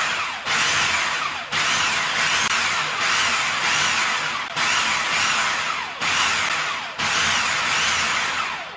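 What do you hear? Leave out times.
Food processor motor running in bursts, its blade puréeing broccoli pesto in the bowl.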